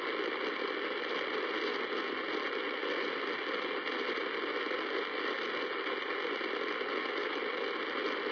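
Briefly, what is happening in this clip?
Vido retro portable radio tuned between stations, its speaker giving out a steady hiss of static.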